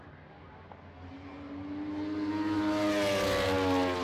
Unnamed Road, Derby, UK - British Motorcycle Grand Prix 2004 ... warm up ...
British Motorcycle Grand Prix 2004 ... warm up ... one point mic to minidisk ...
25 July